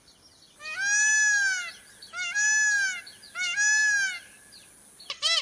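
Indian peafowl (peacock) calling: three loud, drawn-out calls, each rising and falling in pitch, the first the longest. Near the end a quick run of shorter calls begins.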